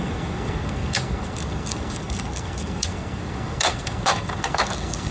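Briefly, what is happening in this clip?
Metal hand tools clinking against a steel tool tray and a diesel engine block during teardown: a single click, a run of light, evenly spaced ticks.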